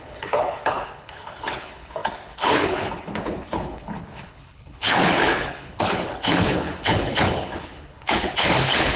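Irregular knocks, scrapes and rattles of sheet-metal panels and parts being handled and pushed into place on a lawn tractor, in clusters with short gaps between.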